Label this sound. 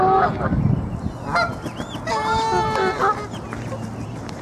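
goose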